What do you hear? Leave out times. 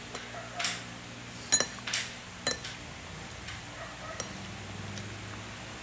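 A toddler's plastic spoon knocking and scraping in a baby bowl while she eats: a scattered string of short clicks and brief scrapes.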